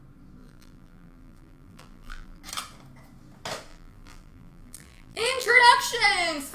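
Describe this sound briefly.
Hockey card packs being opened and the cards handled: scattered sharp snaps and crinkles of the wrappers.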